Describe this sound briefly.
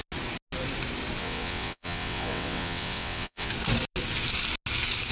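Onion, tomato and chilli masala sizzling in hot oil in a non-stick wok while a spatula stirs and scrapes it, with sharp clicks of the spatula on the pan.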